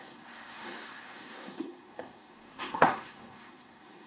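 Cardboard rustling and scraping as a boxed mouse is slid out of a cardboard shipping box, then a small click and a sharp knock about three seconds in as a box is set down on the tabletop.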